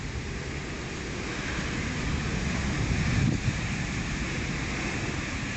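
Typhoon wind blowing steadily with rain hiss, the gusts buffeting the microphone, and a stronger gust about three and a half seconds in.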